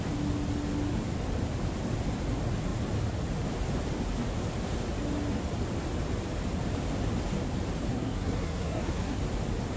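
A passenger ferry under way: the steady churning rush of its wake and propeller wash, over a continuous low rumble from the ship's engine.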